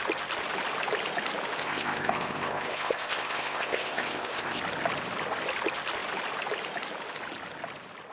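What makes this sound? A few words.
rushing noise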